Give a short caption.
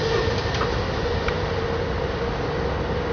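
Amtrak passenger train rolling away around a curve: a steady rumble of wheels on rail that slowly fades.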